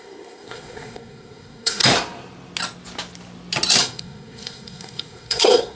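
Angle grinders hung onto bent steel-rod hooks, metal clanking on metal: three sharp clanks about two seconds apart, the last the loudest, with lighter clinks between.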